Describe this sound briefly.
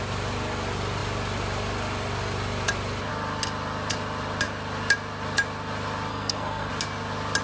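Hand hammer striking a red-hot half-inch steel rod on an anvil as it is bent into a U-shaped anchor. The strikes are sharp, irregular and come in runs, over a steady machine hum.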